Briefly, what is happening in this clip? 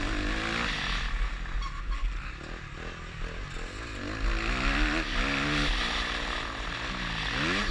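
Motocross dirt bike engine heard from on board, its revs rising and falling over and over as the rider works the throttle and gears.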